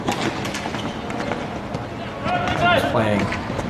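Live ball hockey play on a plastic sport court: scattered sharp clacks and knocks from sticks and the ball, with running footsteps. Players' voices call out about two and a half seconds in.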